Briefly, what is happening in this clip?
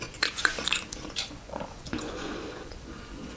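Mouth sounds of a person biting into a hamburger and chewing it: irregular wet clicks and smacks.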